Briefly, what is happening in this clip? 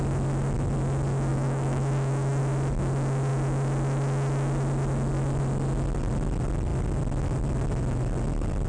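Porsche 911's flat-six engine running steadily at highway cruise, heard from inside the car as a loud, even low drone over road and wind noise. The note holds smooth, a sign the freshly built 3.4 engine is running well.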